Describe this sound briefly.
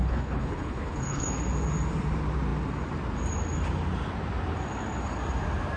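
City street traffic: passing motor vehicles.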